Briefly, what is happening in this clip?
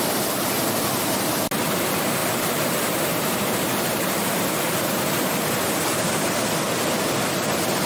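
Muddy floodwater of a river swollen by heavy rain rushing and churning over its bed in a steady, loud torrent.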